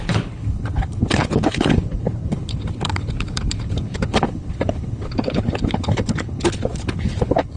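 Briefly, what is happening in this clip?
Plywood panels and 3D-printed case parts being handled and fitted together on a workbench: irregular clicks, knocks and scrapes.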